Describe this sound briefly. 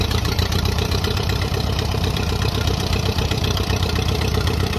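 Allis-Chalmers WD tractor's four-cylinder gasoline engine running steadily at low speed while the tractor creeps forward, its carburettor in need of major work.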